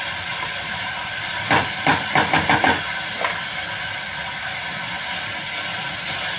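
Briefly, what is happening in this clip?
Onions frying in hot oil with whole spices in a kadai, a steady sizzle that slowly grows quieter, with a metal spoon scraping and knocking against the pan as they are stirred.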